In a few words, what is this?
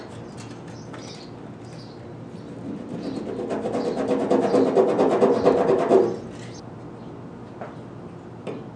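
heat gun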